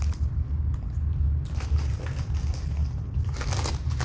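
Plastic grocery packets crinkling and rustling as they are handled and lifted out of a cardboard box, with a burst of louder crinkling near the end, over a steady low hum.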